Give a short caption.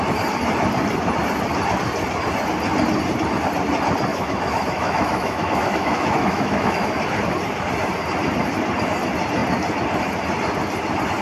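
Vande Bharat Express electric train set sounding its horn on the approach.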